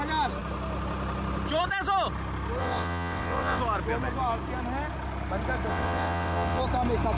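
Massey Ferguson tractor's diesel engine running steadily at about 1500 rpm under load, driving a rotary tiller-ridger through hard ground in low first gear.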